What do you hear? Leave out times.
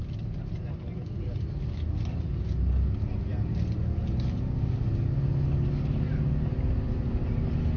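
A vehicle engine heard from inside the cabin, pulling away and accelerating.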